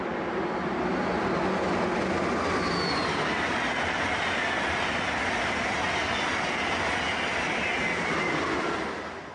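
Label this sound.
train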